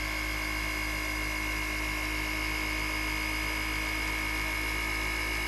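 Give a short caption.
Flex cordless random orbital polisher with a microfiber pad running at a steady speed, working polish across a painted hood panel. Its motor holds one even pitch throughout.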